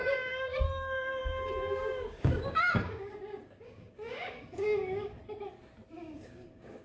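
A child's voice holding one long steady wail for about two and a half seconds. Then comes a short loud outburst and broken, wavering laughing vocal sounds, fading near the end.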